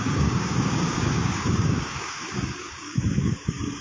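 Wind buffeting the microphone in irregular low gusts over a steady wash of sea noise.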